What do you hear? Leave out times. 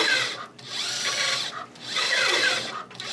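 Motorized ultrasonic corrosion scanner (Raptor RCA-10) driving its probe carriage back and forth along the pipe in a raster scan.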